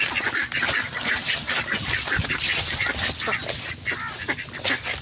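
Domestic ducks quacking, a quick run of short repeated calls, busiest in the first second or so.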